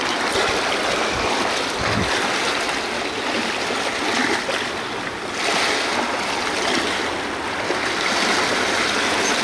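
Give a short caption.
Small waves washing and splashing against a rocky sandstone shoreline, with a few light knocks now and then.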